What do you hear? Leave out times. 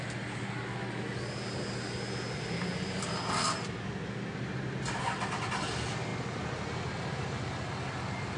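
Steady motor-vehicle running noise.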